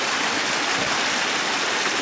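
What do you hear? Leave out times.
Small shallow stream running steadily, an even rush of water, with an occasional faint click.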